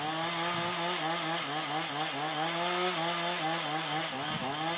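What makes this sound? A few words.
chainsaw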